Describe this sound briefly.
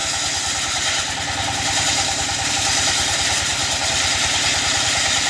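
Single-cylinder stationary diesel engine running steadily, driving a belted circular saw bench that rips teak timber, with a high hiss over the engine's chugging.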